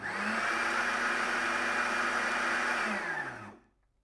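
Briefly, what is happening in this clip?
Electric food processor blending egg yolks, condensed milk and salt in loud pulses.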